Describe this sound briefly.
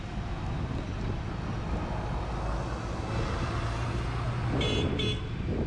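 Crown RR5225-35 electric reach truck running, with a steady low hum from its drive.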